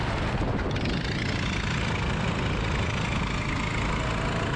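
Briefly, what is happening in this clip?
Go-kart engine running at racing speed, its pitch rising and falling as it is driven through corners, under a steady rushing noise of wind on the microphone.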